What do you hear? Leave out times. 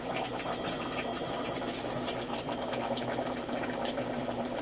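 Aquarium sponge filter bubbling steadily, air rising through the water.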